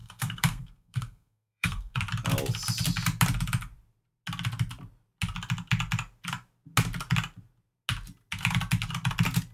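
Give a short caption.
Typing on a computer keyboard in rapid runs of keystrokes, broken by short pauses.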